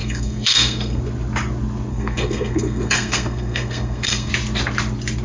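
A person eating: soft chewing and food handling, with a sharp click a little under a second in and a few smaller clicks and rustles later, over a steady low hum.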